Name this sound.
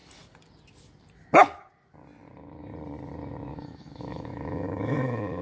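dog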